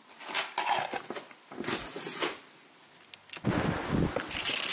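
Light scraping and crinkling of a plastic shark fin antenna shell being handled, its adhesive pads pressed down. About three and a half seconds in, this cuts to louder outdoor noise, with a quick run of scratchy rasps near the end.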